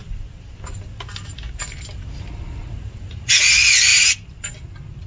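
Light metallic clinking and ticking from a screw-type hose clamp and brass garden-hose end fitting being handled. About two-thirds of the way through comes a short high-pitched whir of under a second, a small power driver tightening the clamp onto the hose.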